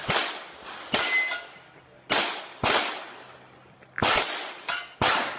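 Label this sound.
pistol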